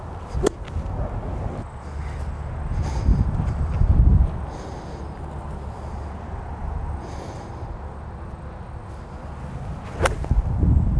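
A 54-degree golf wedge striking the ball with one sharp, clean click near the end, a pure strike. A fainter click comes about half a second in. Wind rumbles on the microphone throughout.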